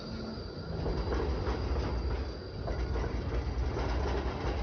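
Melbourne E-class articulated tram passing close, a low rumble with its wheels clacking on the rails, growing louder about a second in as it draws level.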